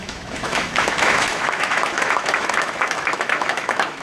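Audience applauding: many hands clapping, swelling about a second in and thinning out near the end.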